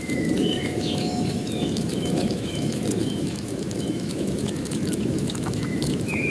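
European hedgehog chewing and smacking on food, a fast run of wet clicks and crunching. A bird chirps faintly a few times.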